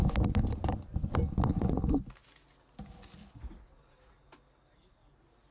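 Greyhounds galloping past on a sand track: a rush of rapid paw strikes with a few sharp clicks, fading about two seconds in, then a few fainter scattered sounds.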